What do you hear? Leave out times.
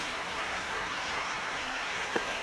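Airbus A320neo's CFM LEAP-1A jet engines running as the airliner slows on the runway after landing: a steady rushing noise.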